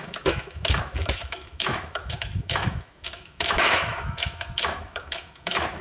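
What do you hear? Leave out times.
Hydraulic bottle jack of a homemade hard-drive press being pumped by hand. It makes a long run of quick metallic clicks and ticks from the pump handle and press.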